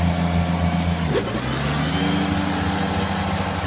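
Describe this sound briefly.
Kubota BX2350 compact tractor's three-cylinder diesel engine idling steadily.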